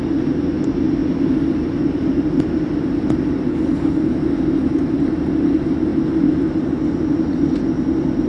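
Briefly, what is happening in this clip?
Steady low rumble of a motorboat under way, heard on board, with no change through the stretch.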